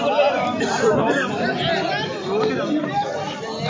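Many people talking at once: overlapping voices of players and spectators.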